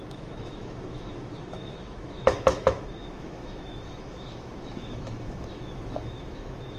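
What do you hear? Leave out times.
Wooden spatula stirring and scraping thick curry paste in a pot, over a steady background hiss with a faint high whine.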